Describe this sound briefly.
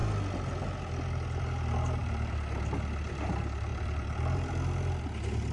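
Diesel engines of a JCB 3DX backhoe loader and a Sonalika tractor running, the pitch stepping up and down as the engines are revved and eased.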